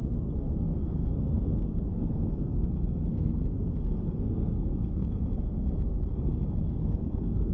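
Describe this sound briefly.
Airbus A319's jet engines spooling up to takeoff thrust, heard from inside the cabin.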